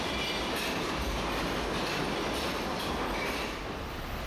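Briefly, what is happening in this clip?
Steady rumbling vehicle noise.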